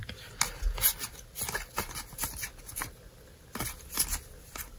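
Baseball trading cards being flipped one by one through a stack in the hands: a string of faint, irregular clicks and brushes of card stock against card stock.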